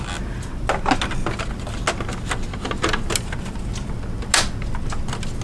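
Black plastic airflow baffles being fitted into an HP Z800 workstation case: irregular plastic clicks and knocks as the parts are pressed and seated, with one loud sharp snap about four and a half seconds in.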